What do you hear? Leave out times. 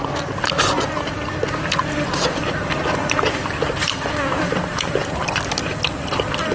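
Close-up eating of a fried chicken wing: irregular crunches, wet smacks and clicks of biting and chewing crispy skin and meat off the bone.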